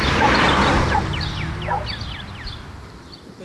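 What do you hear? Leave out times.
Birds chirping in many short, quick, falling calls over a steady low outdoor rumble.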